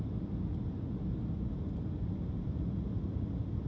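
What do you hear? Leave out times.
Steady cabin roar of a Boeing 737-800 on approach with flaps extended, the airflow and CFM56-7B engine noise heard from a seat over the wing.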